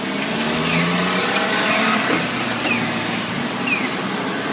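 Steady street traffic noise of passing cars, with a short, high chirp falling in pitch that repeats about once a second.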